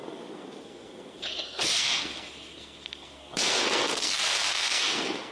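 A Miracle Fireworks 60-gram canister shell fired from its tube with a sharp bang, then breaking in the air just under two seconds later with a second bang. The break is followed by about a second and a half of hissing and crackling from the silver chrysanthemum ring burst.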